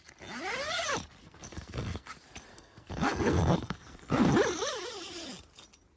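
Zip on the door panel of a Trakker Tempus 100T social cap pulled in three long strokes. Each gives a whine that rises and then falls in pitch as the slider speeds up and slows down.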